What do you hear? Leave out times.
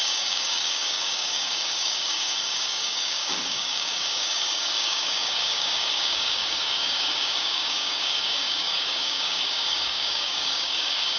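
Compressed air hissing out.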